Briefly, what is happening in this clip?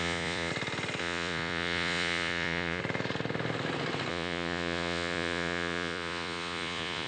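Single-cylinder air-cooled diesel engine (Jintian 165F, 199cc) of a mini bike running under way with a steady knocking rhythm, like a jackhammer.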